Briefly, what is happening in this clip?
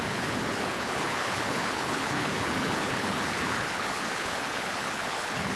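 Heavy tropical rain falling steadily and loudly, with two low rolls of thunder.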